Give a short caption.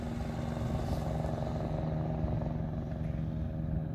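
AS350 Écureuil helicopter in flight.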